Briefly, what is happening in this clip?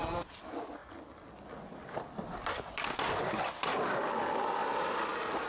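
Skateboard wheels rolling over pavement and concrete, with sharp clacks of the board popping and landing, in several short takes that cut off abruptly.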